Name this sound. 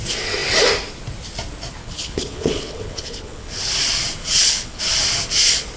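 pen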